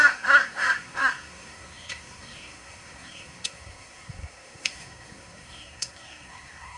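Duck quacking in a quick run of about five calls at the start, with another run starting near the end. In between there are faint chirps and a few sharp clicks.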